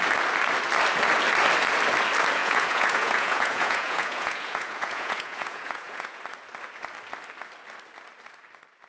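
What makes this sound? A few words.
applause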